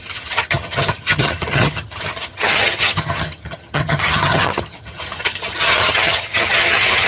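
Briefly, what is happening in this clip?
Plastic food packets crinkling and rustling as they are handled and moved around on pantry shelves, in uneven bursts with occasional knocks of boxes and tins being set down.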